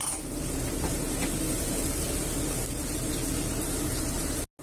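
Chopped onion and garlic frying in olive oil in a frying pan, a steady sizzle. There is a light click just after the start, and the sound drops out for an instant near the end.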